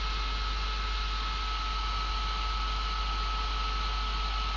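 Steady blowing hiss of a hot-air rework station's air nozzle and a bench fume extractor's fan running together, with a thin steady whine and low mains hum beneath.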